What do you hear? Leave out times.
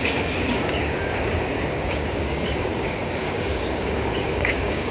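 Evening outdoor ambience: a steady hiss of insects chirping, with a few faint bird calls and a handful of sharp clicks.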